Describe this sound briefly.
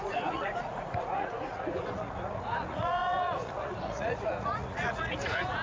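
Players and spectators shouting and calling across a Gaelic football pitch.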